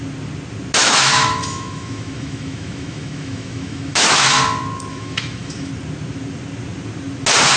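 Three single shots from a Rock Island Tactical 1911 pistol in 9mm, about three seconds apart, each with a short ring in the range booth. A faint click follows each shot.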